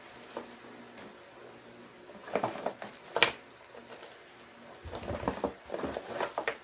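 Handling noise from an unboxing: small plastic-bagged accessories and a cardboard product box being handled, with scattered clicks and rustles. The sharpest click comes about three seconds in, and the rustling grows denser over the last two seconds.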